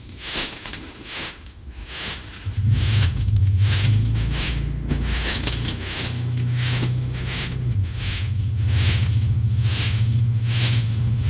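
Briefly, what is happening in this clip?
A stick broom of thin stiff ribs sweeping dry mango leaves across a concrete floor.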